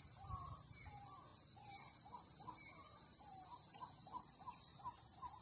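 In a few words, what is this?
insects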